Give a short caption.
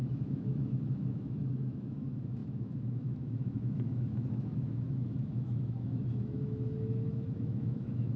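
Steady, even cabin rumble inside an Airbus A330-200 in flight: engine and airflow noise with no change in power.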